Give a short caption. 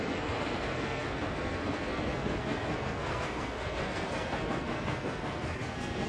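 Freight train's cars rolling past at steady speed: a continuous rumble with wheels clicking over the rails.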